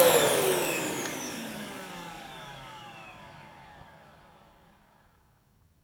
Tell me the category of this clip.
Sound effects > Objects / House appliances